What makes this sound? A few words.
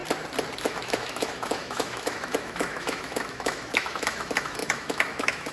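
clapping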